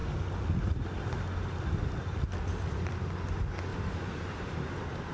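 Steady low engine drone of a motor boat under way, mixed with wind buffeting the microphone.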